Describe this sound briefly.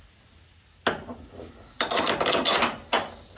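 Light metal clinking and rattling as the threaded end of an SPC adjustable rear control arm is spun out and handled to set its length.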